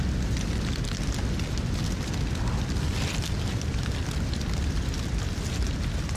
Braník woodland, a stormy night, rain and wind, Nad Údolím, Praha, Czechia - A stormy night. Wind and rain on crackly leaves.
Recorded from a continuous audio steam set up at this location in a low bush and left overnight until the following morning. After dark no birds sang. One plane passes overhead. The background drone is the area's constant traffic. The close sounds are rain drops falling on dead leaves and wind ruffling through the undergrowth. Despite the rain the leaves are very dry and crackly. The movements heard trace sharp gusts of wind at ground level.